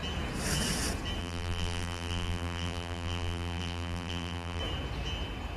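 Railway level-crossing warning bell ringing faintly in an even rhythm of about two strikes a second, with a brief rustle of noise about half a second in.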